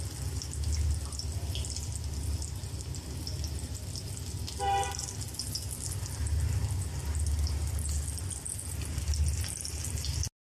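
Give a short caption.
Vermicelli-coated potato balls deep-frying in oil in a pan: a steady sizzling crackle, with a few light clicks and a low hum underneath.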